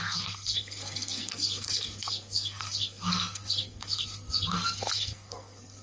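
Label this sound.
bird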